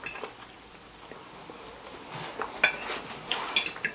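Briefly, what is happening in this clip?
Fork clinking and scraping against dinner plates during a meal, faint scattered clicks and taps.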